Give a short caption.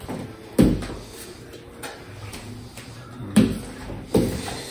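Playing cards slapped and pushed across a plastic-covered tabletop during a fast card game: several sharp taps and thumps.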